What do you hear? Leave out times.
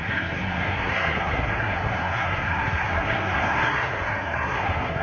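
Airbus A319 jet engines at takeoff thrust during the takeoff roll: a loud, steady engine noise with a high whine.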